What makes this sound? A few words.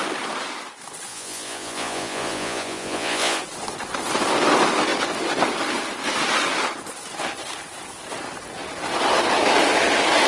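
snowboard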